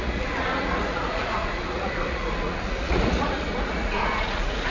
Kaohsiung International Airport, Taiwan - At the airport hall
At the airport hall
14 May 2014, ~09:00